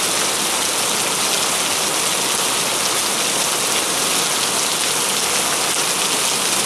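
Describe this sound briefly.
Heavy rain falling steadily in an even hiss of drops, with no thunder.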